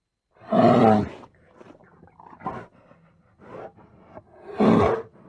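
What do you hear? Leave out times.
A bear calling in repeated loud, rough calls.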